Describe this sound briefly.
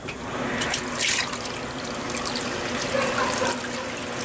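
Panasonic top-loading washing machine washing on its Super Delicate cycle.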